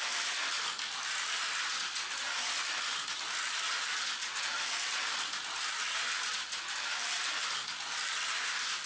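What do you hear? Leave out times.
Tyco 440 x2 HO slot car whirring around an oval track, the sound swelling and fading as it comes past on each lap. The freshly oiled motor is being run in and is still slow to get going.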